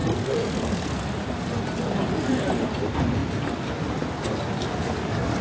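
City street ambience on a wet night: a steady mix of traffic on the damp road and passers-by talking in the background, with no single sound standing out.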